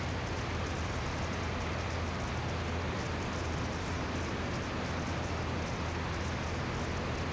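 Light airplane in flight heard from a wing-mounted camera: steady wind rush over a low engine drone, with no change in pitch or level.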